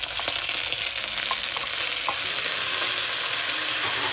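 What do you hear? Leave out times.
Soaked, drained rice sizzling steadily as it fries in hot mustard oil with cumin seeds in a stainless steel pan.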